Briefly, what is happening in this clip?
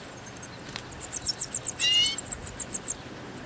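Nestling songbirds begging.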